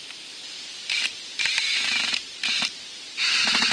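Cordless power driver running screws in four short bursts of whirring, the longest close to a second.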